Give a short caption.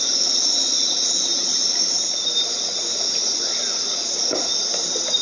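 Steady, dense, high-pitched chorus of night insects trilling without a break.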